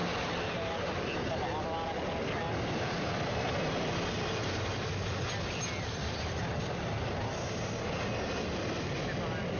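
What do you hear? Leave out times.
Freight cars of a CSX intermodal train rolling past: a steady loud rumble of steel wheels on rail.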